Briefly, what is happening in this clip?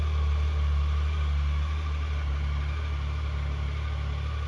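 Triumph Tiger Sport 1050's three-cylinder engine idling steadily.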